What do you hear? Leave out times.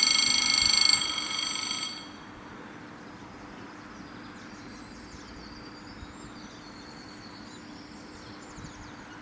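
Two level-crossing bells sound a shrill, steady ringing, the warning of an approaching train.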